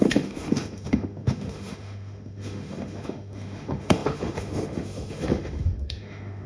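Cardboard product box being handled and turned over in the hands: scattered light taps, knocks and rubbing of the cardboard at uneven intervals.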